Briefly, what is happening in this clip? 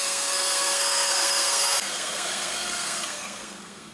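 Handheld electric mixer with twin beaters whipping cream in a plastic beaker.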